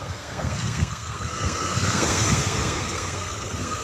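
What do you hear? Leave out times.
Small sea waves washing onto a beach.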